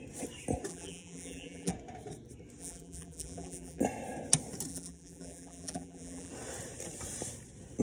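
Scattered light metallic clicks and knocks, about half a dozen at irregular times, the sharpest about four and a half seconds in, from tools and the parking brake cable of a Can-Am Spyder RT being worked on by hand.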